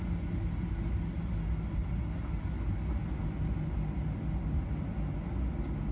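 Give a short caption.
Cabin noise of a Boeing 737-800 taxiing on the ground, its CFM56-7B turbofan engines at idle: a steady low rumble with a faint high whine, level and unchanging throughout.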